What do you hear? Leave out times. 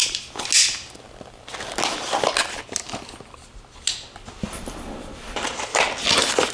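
A small product box being opened by hand and its paper packing crinkled: scattered clicks and rustles.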